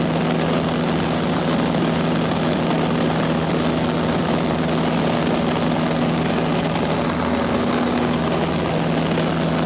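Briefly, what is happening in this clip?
Cessna 152's four-cylinder Lycoming engine and propeller droning steadily in cruise, heard from inside the cabin.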